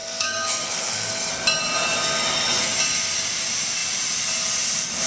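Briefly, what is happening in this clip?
Steam locomotive Granite Rock Co. No. 10 standing with steam hissing steadily as it vents.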